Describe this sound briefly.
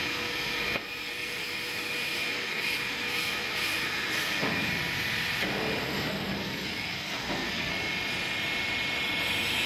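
Hydraulic power unit of a rubber vulcanizing press running, a steady loud hum and hiss with a few thin whining tones, as the press platens move.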